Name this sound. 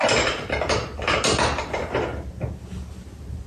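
ratchet wrench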